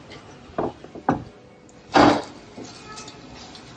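Wooden spatula knocking and scraping against a nonstick frying pan as slices of egg-soaked bread are moved about: a few soft separate knocks, the loudest about two seconds in, with fainter light taps after it.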